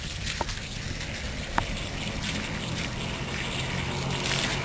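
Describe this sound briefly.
Water from a laminar flow fountain's jet landing and splattering on the ground, a steady wet hiss.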